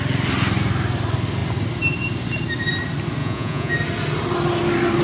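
Steady low engine drone of motor traffic, with a few short high chirps about one and a half to three and a half seconds in.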